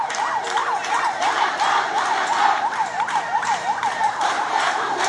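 A fast yelping siren, its pitch sweeping up and down about four times a second, fading near the end. It is heard over a noisy street crowd.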